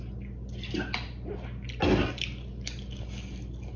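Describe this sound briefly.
A person chewing almonds, with small irregular crunches.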